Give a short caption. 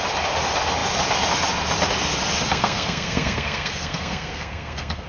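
JR Kyushu 'Yufuin no Mori' diesel train passing by.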